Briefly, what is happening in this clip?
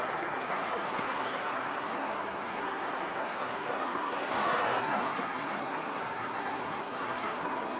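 Freight cars of a Montana Rail Link manifest train rolling past close by, wheels running steadily on the rails.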